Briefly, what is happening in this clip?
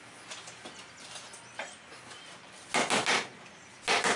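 Hammer striking the steel frame of a car's dashboard crash pad: a few sharp metallic blows.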